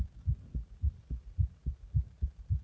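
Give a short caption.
A human heartbeat, heard close up as a steady, regular run of low thumps. This is the heart of someone who has just drunk a Monster energy drink in a hot bath and pressed on the chest.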